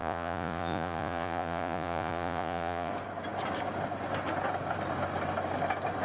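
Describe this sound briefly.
Komatsu crawler bulldozer running steadily as its V-shaped shear blade pushes through dry brush, a continuous hissing machine noise with scattered sharp cracks.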